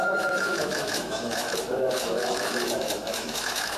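Low murmur of voices in a room, with a run of sharp clicks, a few a second, and a brief steady beep in the first second.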